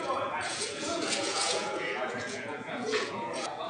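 Indistinct chatter of several people in a large hall, with a few clinks of dishes and utensils.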